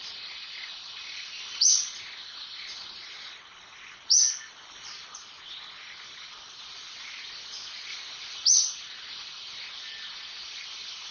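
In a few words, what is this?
bird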